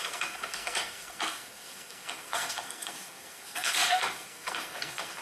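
Yamaha Zuma 125 four-stroke single-cylinder scooter engine, fitted with a big bore kit and its head bolted only hand-tight, turned over slowly by hand at the flywheel: the cam chain, sprocket and valve train give a string of light, irregular clicks and ticks, with a few louder clacks. It turns freely with nothing binding.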